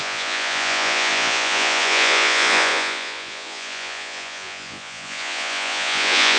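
Waves breaking and washing up the beach in two swells, about four seconds apart.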